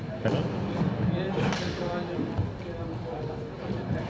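Background talk of several people in a large hall, with two sharp thuds about half a second and one and a half seconds in.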